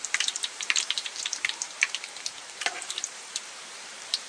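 Fried tofu crackling in hot oil: fast, irregular small pops and sizzling that thin out toward the end.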